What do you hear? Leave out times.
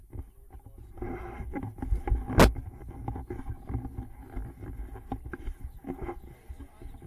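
Airboat engine and propeller idling with a steady low rumble and hum while the boat drifts.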